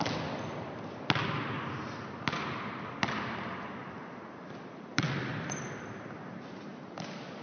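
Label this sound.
basketball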